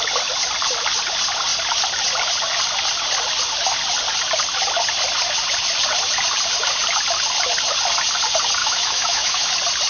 種瓜坑溪, 成功里Puli Township - Stream sound
The sound of the stream
Zoom H2n MS+XY +Spatial audio
Nantou County, Taiwan